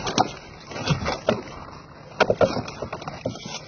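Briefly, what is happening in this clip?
A gill net being hauled by hand over the side of a small fishing boat, with fish coming in: irregular knocks and splashy slaps against the hull and water.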